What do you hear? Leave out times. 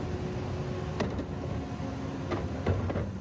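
A Western Star rear-loader garbage truck running, with its Pak Mor body's hydraulics at work.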